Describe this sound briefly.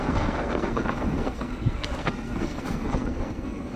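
Mountain bike rolling along a rough dirt trail: a steady rushing noise from the tyres and the ride, broken by frequent rattles and knocks from the bike over bumps.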